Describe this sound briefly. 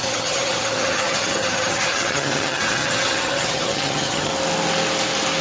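Stick (MMA) welding arc with a 3.2 mm electrode at 120 A on a Multipro inverter welder.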